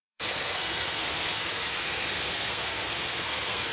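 Torrent of muddy floodwater pouring over a wall, a steady rushing noise that starts abruptly about half a second in.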